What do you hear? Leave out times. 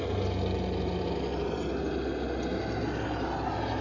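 Traxxas TRX-4 RC crawler being driven on its new Pro-Line Hyrax 1.9 tyres: a steady motor and gear whine that rises and falls in pitch as it speeds up and slows.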